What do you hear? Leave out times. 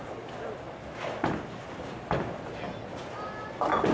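Bowling alley din: indistinct chatter from other bowlers, broken by several sharp knocks and crashes of bowling balls and pins on the lanes.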